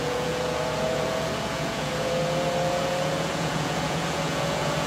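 Ninja Foodi Smart Grill XL running with its lid closed: its fan gives a steady whir and hum, with a faint tone that slowly rises in pitch.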